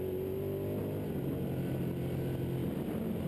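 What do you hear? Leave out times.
Ducati 1199 Panigale's Superquadro 90-degree V-twin engine running hard on a track lap. Its pitch rises in repeated sweeps under acceleration and steps back down at gear changes and when slowing for corners.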